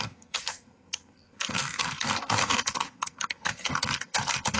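Typing on a computer keyboard: a few keystrokes, a pause of about a second, then quick, steady typing.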